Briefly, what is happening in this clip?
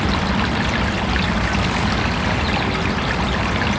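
Water of a small artificial backyard stream running steadily.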